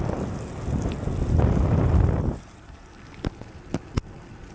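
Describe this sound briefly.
Wind buffeting the action camera's microphone on a bicycle riding in the rain.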